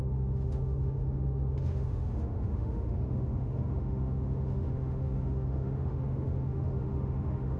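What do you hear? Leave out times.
Car's engine and tyre noise heard from inside the cabin while driving at road speed: a steady low drone.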